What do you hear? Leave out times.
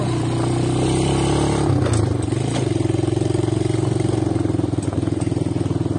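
Motorcycle engine running steadily under way, with a steady engine note.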